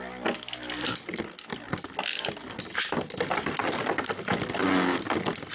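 Several Beyblade spinning tops with metal fusion wheels whirring in a plastic stadium. Many sharp clicks and clatters come as they knock into each other and the walls, and the whirring swells about five seconds in.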